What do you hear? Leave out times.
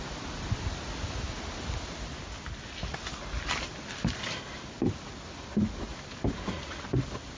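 Footsteps climbing wooden ladder-stairs.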